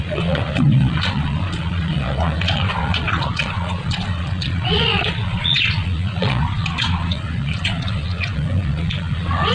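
Close-up chewing and biting of green mango slices, with many short wet clicks and crunches. A cat meows a few times, once around the middle and most clearly just before the end.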